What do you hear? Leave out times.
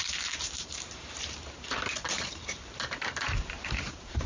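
Crinkling and crumpling of a small packet worked in the hands, in two long spells with scattered crackles between.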